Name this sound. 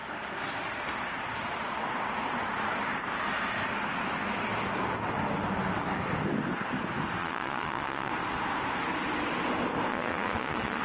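truck engine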